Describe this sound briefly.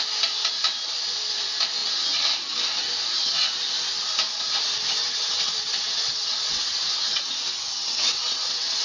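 Corded electric drill boring into the wall.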